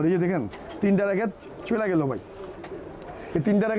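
A man talking in short phrases with pauses between them.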